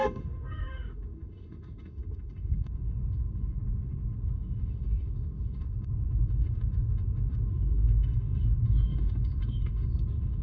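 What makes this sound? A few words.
car horn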